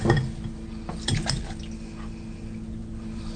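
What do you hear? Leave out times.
Metal kitchenware being handled: a small mesh strainer and a can of crushed pineapple clink and knock.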